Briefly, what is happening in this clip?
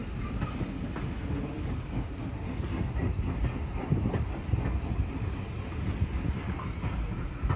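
Steam-hauled train coaches running on the line, heard from inside a carriage: wheels clicking and knocking over the rails with a steady rumble, and a hiss of steam from the British Railways 0-4-4 tank engine 30053 as the train gets under way.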